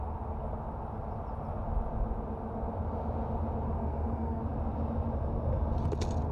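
Steady low rumble of road traffic with a faint hum running through it, and a sharp click about five and a half seconds in; the sound cuts off abruptly near the end.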